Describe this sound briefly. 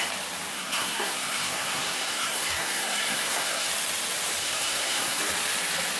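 Green vegetables sizzling in a nonstick frying pan as they are stir-fried with a silicone spatula.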